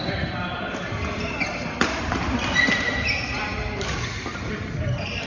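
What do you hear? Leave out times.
Sharp shuttlecock hits off badminton rackets, scattered and irregular, from play on the surrounding courts, over people talking in a large, reverberant sports hall.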